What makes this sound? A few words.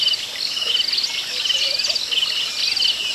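chirping animal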